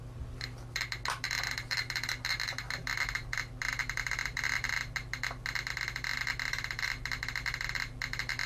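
GQ GMC-300E Geiger counter with a freshly fitted SBM-20 tube clicking rapidly and irregularly, many clicks a second, as it picks up radiation from a uranium-glazed Fiesta ware shard. A single knock comes right at the start.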